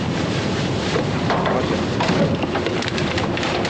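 Steady rustling and scraping of a hand cultivator rake digging through foam carpet padding and plastic trash bags in a metal dumpster, with wind on the microphone.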